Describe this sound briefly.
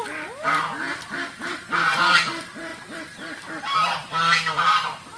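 A flock of domestic ducks quacking in rapid runs of calls.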